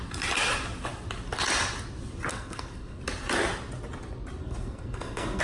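Bicycle disc brake pads and their packet being handled in gloved hands: a handful of separate small metallic clicks and rattles, about a second apart.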